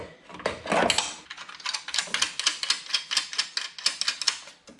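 Hand work fitting a coilover into a steering knuckle: a rustle about a second in, then a quick run of light, evenly spaced clicks, about five or six a second, for two to three seconds.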